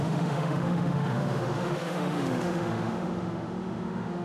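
A pack of circle-track race cars passing at speed, several engines running hard at once. Some engine notes slide down in pitch between about two and three seconds in as cars go by.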